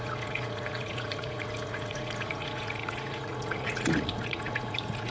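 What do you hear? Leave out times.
Toy play sink's small electric pump humming steadily while water trickles from the faucet into the basin, with a hand swishing grapes in the water. A few sharp splashes or knocks.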